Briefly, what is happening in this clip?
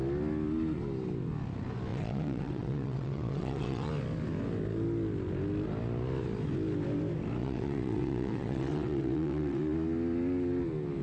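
1996 Honda XR100R's air-cooled four-stroke single-cylinder engine, ridden hard: it revs up and drops back again and again as the rider accelerates out of corners and over jumps.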